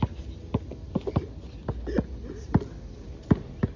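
Basketball dribbled on an asphalt driveway: about nine sharp bounces at an uneven pace, as a player dribbles against a defender.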